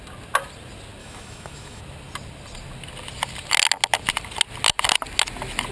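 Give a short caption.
Low rumble with scattered clicks.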